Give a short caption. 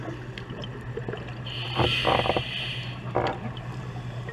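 Scuba diver breathing through a regulator underwater.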